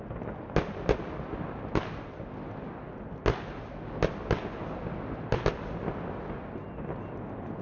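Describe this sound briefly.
Fireworks of a large water starmine on a lake.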